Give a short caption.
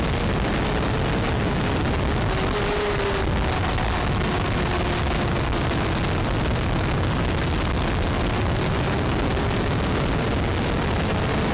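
Sport motorcycle engine heard onboard at speed under heavy wind rush on the microphone.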